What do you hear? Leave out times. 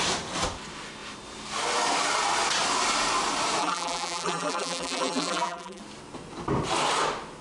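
Rubbing and scraping on fabric waterproofing membrane as a seam strip is pressed and smoothed into sealing adhesive on a wall by hand and trowel.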